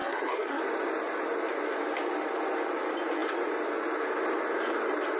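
Volvo crawler excavator's diesel engine running steadily under load while it works its boom and bucket over a tipper truck, with a few faint clicks.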